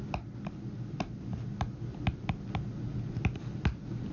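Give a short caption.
Stylus tapping and clicking on an iPad's glass screen during handwriting.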